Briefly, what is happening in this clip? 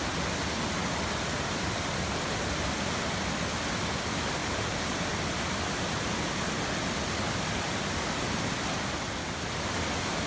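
Steady rushing of a mountain stream and waterfall pouring over granite ledges.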